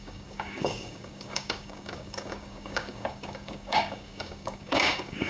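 Plastic clicks and knocks as a robot vacuum's roller brush is fitted back into its housing by hand, with the loudest clicks about five seconds in.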